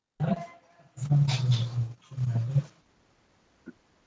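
A man's voice coming through a video call, garbled and breaking up in three short stretches so no words can be made out, the sign of a poor connection.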